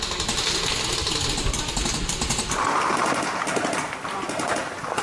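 Leaves and twigs rustling and crackling as someone in a ghillie suit pushes through dense undergrowth, with many small snaps; the crackling grows denser about three seconds in.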